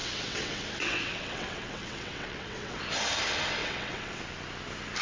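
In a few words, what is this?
impact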